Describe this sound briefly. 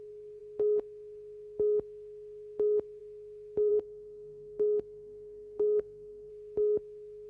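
Videotape countdown leader tone.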